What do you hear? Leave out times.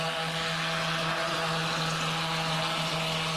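G 54 plaster spraying machine running steadily while plaster is sprayed onto a wall, a constant machine hum with several pitched tones under an even hiss of air and plaster leaving the spray gun.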